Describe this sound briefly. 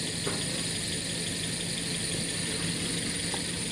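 Toilet paper production line machinery running with a steady high whine.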